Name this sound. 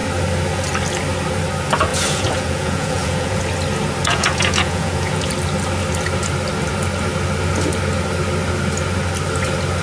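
water tap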